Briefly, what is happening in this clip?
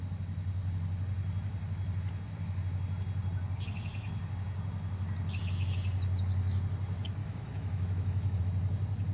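Steady low engine drone of a river barge, with birds chirping briefly several times over it.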